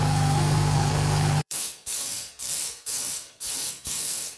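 Paint being sprayed onto metal parts: a continuous hiss over a steady low machine hum, then, after a sudden break, short spray passes of about half a second each, roughly two a second.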